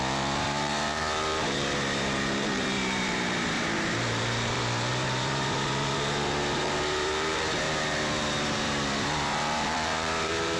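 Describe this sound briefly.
Pit bike's single-cylinder engine at racing speed.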